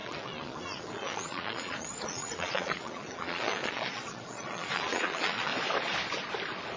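Shallow water splashing and sloshing as young lions wade and scuffle through it, a continuous run of small splashes.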